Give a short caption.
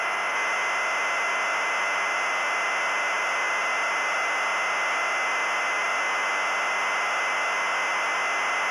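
ZX Spectrum 48K tape loading signal, emulated.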